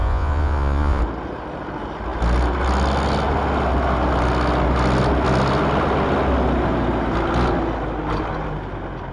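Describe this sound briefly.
Zetor tractor diesel engines running hard.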